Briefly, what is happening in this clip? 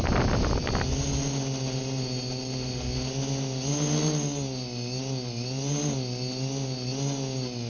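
Quadcopter's electric motors and propellers buzzing, heard from the camera on the airframe, the pitch wavering up and down as the throttle changes, with a thin steady high whine over it. Four short gusts of wind rumble on the microphone.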